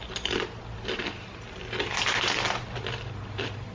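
Crunching and chewing a mouthful of crisp tortilla chip: a run of sharp cracks, loudest and thickest about two seconds in.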